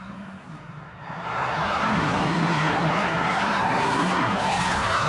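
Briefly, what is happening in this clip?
Drift car engine revving hard with tyres screeching as the car slides sideways.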